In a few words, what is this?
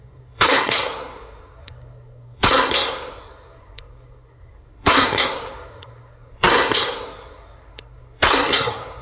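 pistol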